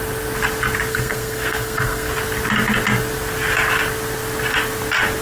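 Computer keyboard keystrokes, scattered and irregular, some in quick little runs, over a faint steady hum.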